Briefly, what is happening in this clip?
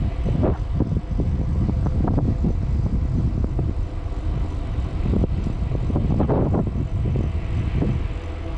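Wind on the microphone and road rumble from riding a bicycle along a road.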